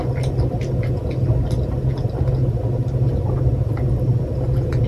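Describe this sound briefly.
Close-miked chewing of a mentaiko rice ball: a stream of small, sharp wet mouth clicks and smacks, a few louder than the rest, over a steady low hum.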